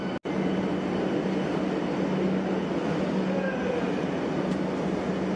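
Vande Bharat Express electric trainset at the platform: a steady low hum over rolling rumble, with the sound cutting out for an instant about half a second in.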